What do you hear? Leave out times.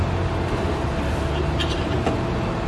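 Steady mechanical hum and low rumble.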